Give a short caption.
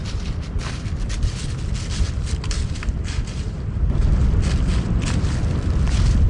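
Footsteps crunching through dry leaf litter, with the trekking pole tips dragging and scraping behind.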